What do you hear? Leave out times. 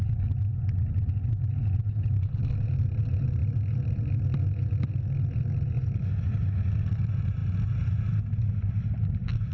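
Steady low rumble of wind buffeting the camera microphone and tyres rolling on tarmac as a mountain bike descends a paved road, with scattered sharp clicks and rattles from the bike.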